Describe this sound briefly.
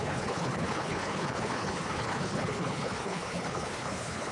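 Rushing water of a mountain stream, a steady hiss from low to very high pitch.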